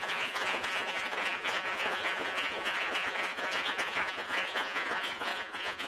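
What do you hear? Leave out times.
A small seated audience applauding.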